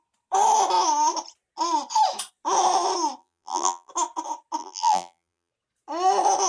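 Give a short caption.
A baby laughing in a string of high-pitched bursts with short pauses between them.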